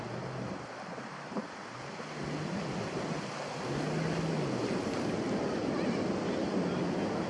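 Ocean surf washing up a beach, a steady rush of water and foam. Under it, a low tone that wavers up and down comes and goes a few times.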